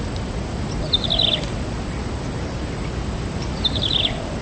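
A bird calling twice, about a second in and again near the end: each call a quick run of short high notes falling slightly in pitch, over a steady background hiss.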